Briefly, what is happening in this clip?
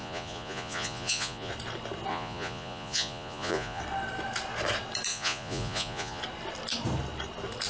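Close-miked eating: irregular chewing and mouth sounds mixed with chopsticks clicking against a bowl, many short clicks at uneven intervals.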